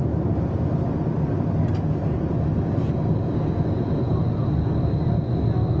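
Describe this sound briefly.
Interior running noise of a streetcar under way: a steady low rumble of wheels on rail and traction gear.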